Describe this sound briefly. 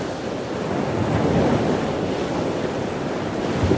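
Ocean surf: waves washing in.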